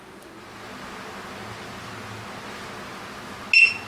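iSDT SC-620 smart charger giving one short, high-pitched beep near the end, signalling that the 4S LiPo charge is done. Before it there is only a faint steady hiss.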